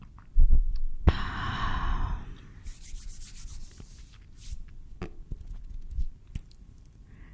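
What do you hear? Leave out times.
Close-miked handling noise.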